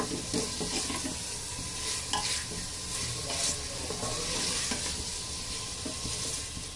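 Mutton pieces sizzling as they fry in ghee and oil, with no water added, in an open pressure cooker. A spatula stirs them, scraping and clicking against the metal pot now and then over a steady hiss.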